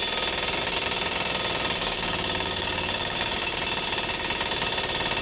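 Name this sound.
impact wrench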